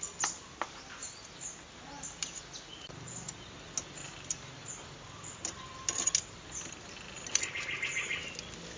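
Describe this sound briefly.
Metal tongs clinking and knocking against a wire grill rack and a plastic bowl as marinated pork ribs are lifted out and laid on the grill, in scattered sharp clicks. Birds chirp faintly in the background.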